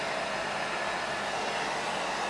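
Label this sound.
hair dryer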